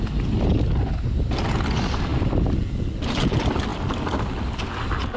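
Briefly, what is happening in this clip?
Mountain bike descending a rough dirt trail, heard from an action camera worn by the rider: constant wind rushing over the microphone mixed with the rattle and clatter of the bike over rocks and ruts, rising and falling with the terrain.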